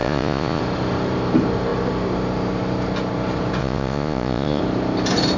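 Astram Line rubber-tyred guideway transit car humming steadily with several steady tones. There is a light knock about one and a half seconds in and a couple of clicks near the end.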